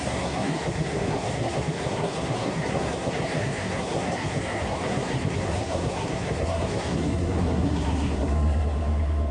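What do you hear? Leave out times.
Indian Railways diesel multiple unit (DEMU) approaching: a low diesel rumble builds.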